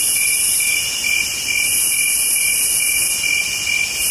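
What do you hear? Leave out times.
Chorus of crickets and other chirping insects: a steady, rapidly pulsing trill.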